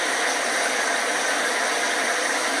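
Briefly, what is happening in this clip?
A running shower: a steady, even rush of spraying water that does not change.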